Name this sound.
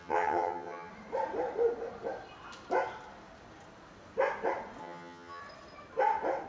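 cat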